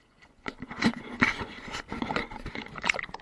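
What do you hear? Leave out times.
Close-up splashing and knocking of creek water against a camera as it is plunged into the shallows.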